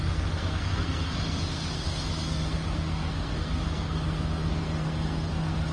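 Steady low mechanical rumble with a constant low hum, unchanging throughout, and a faint tick near the end.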